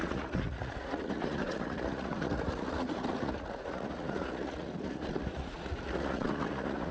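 Cannondale mountain bike rolling down a rough dirt trail: steady tyre noise over loose ground with a constant clatter of small rattles and clicks from the bike.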